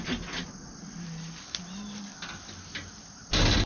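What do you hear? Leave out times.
Irregular metal clanks and knocks as a farm fuel trailer's hose, nozzle and toolbox gear are handled.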